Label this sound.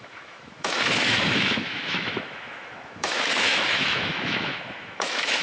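rifle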